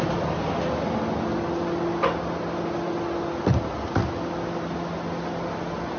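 Steady hum of a running plastic injection moulding machine, with a short knock about two seconds in and two sharper, louder knocks half a second apart around three and a half seconds in.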